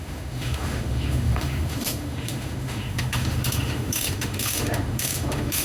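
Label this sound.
ratchet wrench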